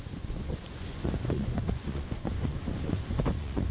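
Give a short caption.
Wind buffeting the camera microphone on the open deck of a moving ferry: a loud, gusty low rumble that flutters up and down.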